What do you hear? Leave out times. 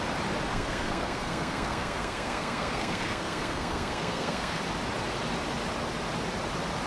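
Steady rain falling in a city, heard as an even, continuous hiss with a few brief louder taps.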